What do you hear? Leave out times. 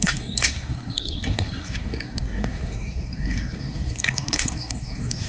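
Wood campfire burning under beef patties on a wire grill.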